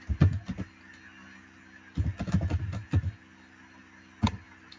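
Typing on a computer keyboard: a few quick keystrokes just after the start, a longer run of keystrokes in the middle, and a single key tap near the end, over a faint steady hum.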